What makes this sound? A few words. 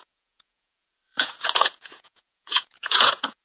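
paper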